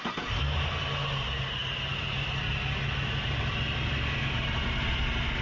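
Chevrolet TrailBlazer SS's 6.0-litre LS2 V8 starting, catching under half a second in, then idling steadily. A steady high rubbing whine from the accessory belt drive sounds over it, which the owner traces to a stuck belt tensioner.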